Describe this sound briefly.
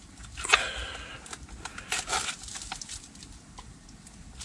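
Plastic wiring-harness retaining clips being pried with a trim clip tool: scattered light clicks and plastic rattles.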